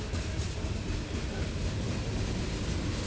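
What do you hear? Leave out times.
CSX coal train's hopper cars rolling through a grade crossing, with steady rumbling and wheels clacking over the rail joints.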